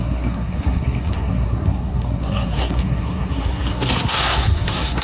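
Mouth sounds of eating crispy breaded fried chicken: biting and chewing, with small clicks and a louder crackly crunch about four seconds in, over a steady low hum.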